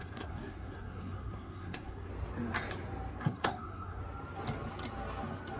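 Scattered light mechanical clicks and ticks from a Consew 369RB-2 double-needle sewing machine as its split needle bar is worked to engage, with one sharper click about three and a half seconds in. A faint whine slowly rises and falls in pitch underneath.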